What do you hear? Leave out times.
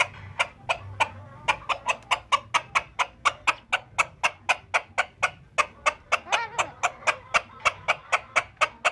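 Chicken clucking.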